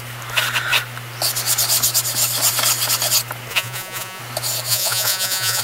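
Small ink-blending brush rubbing ink onto a pumpkin cutout in short, irregular strokes, a faint soft scratching with a few light ticks. A steady low electrical hum runs underneath.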